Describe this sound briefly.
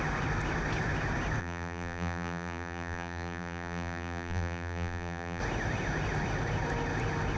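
A burning pickup truck, a steady rushing roar over the low rumble of idling fire engines.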